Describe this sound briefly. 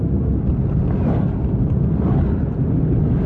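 Steady low rumble of a moving car: road and engine noise.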